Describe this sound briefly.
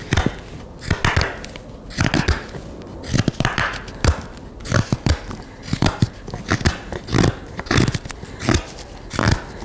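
Hook knife cutting green alder to hollow a spoon bowl.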